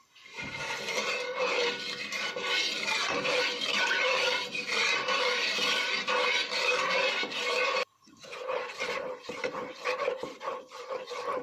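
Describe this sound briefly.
Wooden spatula stirring and scraping thickening brown sugar syrup in a nonstick pot, with many short irregular scrapes and taps.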